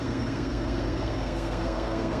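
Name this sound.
diesel locomotive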